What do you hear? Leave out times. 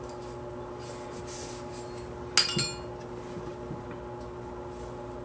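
Oily rag rubbing over the metal parts of an AR-15.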